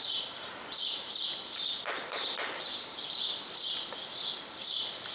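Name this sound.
horse tack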